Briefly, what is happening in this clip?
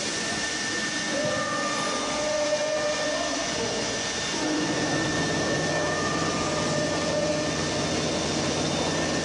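CNC router's spindle-driven circular saw blade running and cutting along a panel: a steady machine whine of several tones over a cutting hiss.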